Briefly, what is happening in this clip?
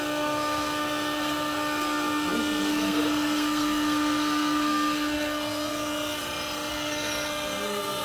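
Vertical hydraulic clothing baler's pump and electric motor running with a steady hum.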